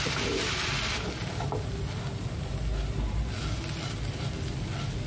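A spatula stirs dry rolled oats and chopped vegetables in a hot nonstick frying pan, with a faint sizzle of frying. The hiss drops away about a second in, leaving soft scraping and rustling of the oats against the pan.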